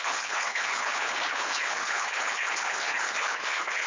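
Spectators applauding: dense, steady clapping.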